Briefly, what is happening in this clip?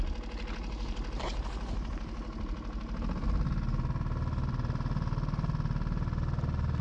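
Boat outboard motor running steadily.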